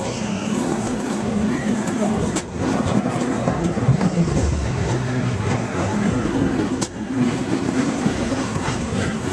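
Rock-N-Roll carnival ride running at speed, heard from inside a flipping seat tub: a loud, steady rumbling clatter of the ride's machinery, with brief dips about every four seconds.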